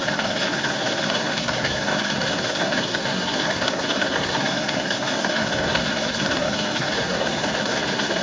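Milling machine running with a steady, even hum.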